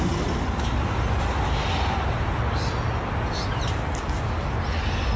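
Steady outdoor background noise: a low rumble with a few faint, short high chirps and ticks scattered through it.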